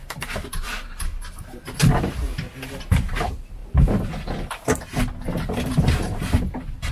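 Wind buffeting a phone microphone on an open boat, a steady low rumble with gusting puffs, broken by a few sharp handling knocks, the loudest about two and four seconds in.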